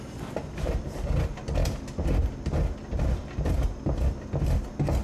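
Block of Gruyère cheese rubbed down the coarse side of a stainless steel box grater on a wooden counter, about two strokes a second, each a scrape with a dull knock.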